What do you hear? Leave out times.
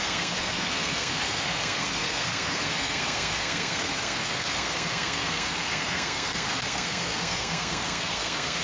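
Steady rain falling, a soft even hiss with a few faint drop ticks and no thunder.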